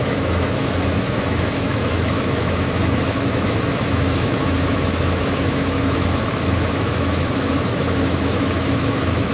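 Steady hum and hiss of a pot of onion-tomato masala simmering on a stove, its liquid bubbling, with a constant low drone under it.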